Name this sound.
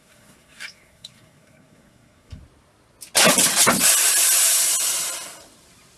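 soda can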